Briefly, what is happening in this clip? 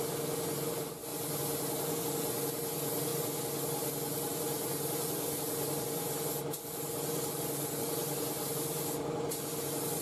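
Compressed-air gravity-feed paint spray gun hissing steadily as blue base coat is sprayed, with a few very short breaks between passes.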